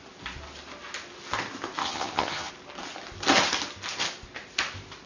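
Kraft-paper envelope and clear plastic packaging rustling and crinkling as an item is pulled out, in a string of short bursts, the loudest about three seconds in.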